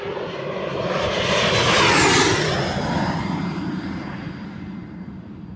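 Turboprop airplane flying past. The engine and propeller noise swells to a peak about two seconds in and then fades, and a high turbine whine drops in pitch as it goes by.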